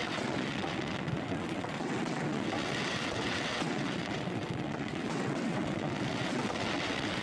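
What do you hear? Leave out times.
Fireworks display.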